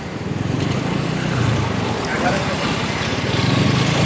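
A vehicle's engine running steadily at road speed, with road and wind noise.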